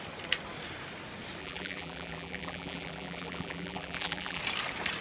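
Creeping rubbly lava flow front crackling and clinking as chunks of cooling crust break and tumble, in scattered sharp clicks with a cluster about four seconds in.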